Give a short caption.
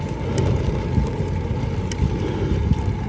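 Riding noise from a bicycle.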